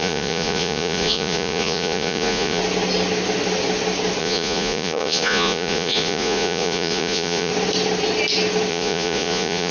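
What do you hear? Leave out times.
Eating sounds: wet chewing and smacking while eating with the hands, with scattered small clicks.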